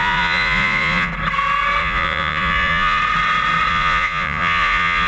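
Motorcycle accelerating on a race track, heard from onboard: its steady whine climbs slowly in pitch, drops back sharply about a second in and again a little past four seconds in, then climbs again.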